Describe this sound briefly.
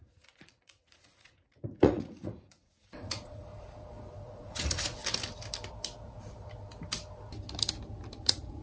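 Scattered small taps, clicks and light paper rustles of hands working a sheet of air-dry clay on baking paper. First comes a wooden rolling pin.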